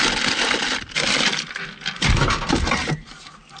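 Rummaging through a wooden storage drawer: crinkling and rustling of packaging for about the first second, then a few sharp knocks and clatters as items are shifted and pulled out.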